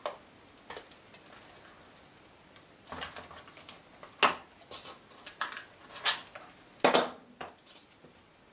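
Paper and small crafting tools being handled and set down on a tabletop mat: scattered sharp clicks and taps, the loudest in the second half, with soft paper rustling between.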